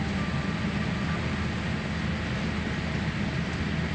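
Steady cabin noise inside a Boeing 787-8 airliner being pushed back from the gate: a low hum under a broad rush of air. A faint thin tone sounds for about a second near the start.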